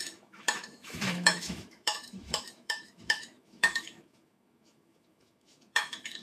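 Cutlery clinking against dishware in a run of quick, irregular taps that stops about halfway through, with one more clink near the end.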